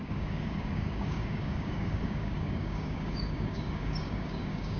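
Steady mechanical rumble of running machinery with a low hum, and a few short high chirps from about three seconds in.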